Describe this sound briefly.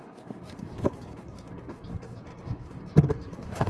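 Scattered knocks and clatters of hard objects being picked up and set down, in irregular clusters with a few louder knocks.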